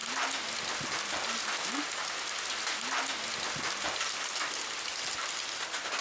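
Rain falling and dripping off a roof edge: a soft, steady hiss with irregular taps of single drops.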